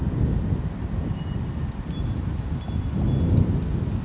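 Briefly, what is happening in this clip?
Wind rumbling and buffeting on the microphone, with a wind chime ringing a few short high notes now and then.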